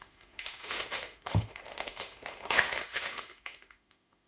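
Clear plastic zip-top bag crinkling and rustling in irregular bursts as it is handled and opened, with a soft low thump about one and a half seconds in.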